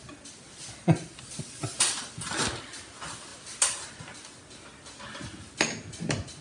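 A wrench clicking and knocking against the bolts and steel track of a barn-door rail while they are tightened: about half a dozen short metallic clicks and taps, the sharpest about a second in.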